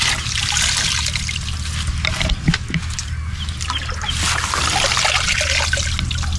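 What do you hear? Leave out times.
Hands washing cowpea leaves (kunde) in a plastic bowl of water.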